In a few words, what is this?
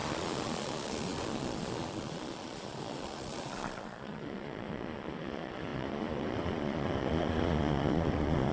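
ocean waves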